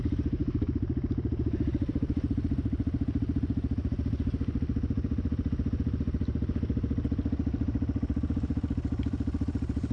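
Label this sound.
ATV engine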